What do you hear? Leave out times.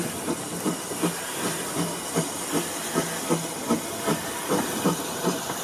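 Small tank steam locomotive working a train.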